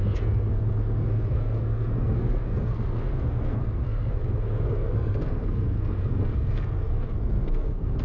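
First-generation Toyota Vios sedan heard from inside the cabin while driving on asphalt: a steady low engine and road hum. A few light ticks come in over the second half.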